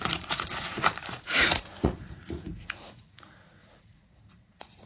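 Rustling and crinkling of a foil Pokémon booster pack and trading cards being handled, with light clicks, dying away about halfway through.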